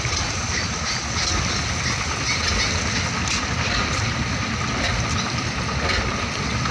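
An engine idling in a steady, noisy rumble, with a sharp knock or clatter about once a second.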